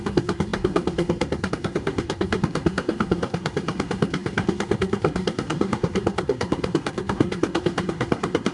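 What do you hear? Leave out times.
Baker Uniflow 23-90 steam traction engine running under heavy load on a Prony brake, with rapid, even exhaust beats that hold steady throughout.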